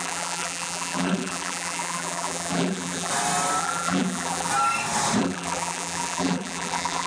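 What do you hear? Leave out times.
GWR Castle Class 4-6-0 steam locomotive standing with a steady hiss of steam.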